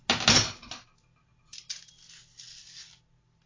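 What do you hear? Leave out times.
A banana being peeled: short tearing and rustling noises.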